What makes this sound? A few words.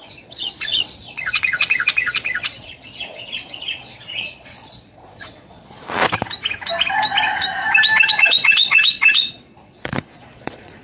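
bulbul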